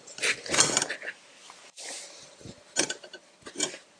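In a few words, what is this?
salad spinner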